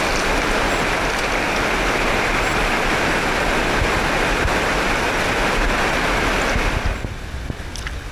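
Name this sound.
stream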